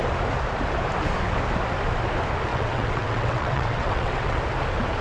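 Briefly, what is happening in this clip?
River water rushing steadily over rocks, a continuous even noise.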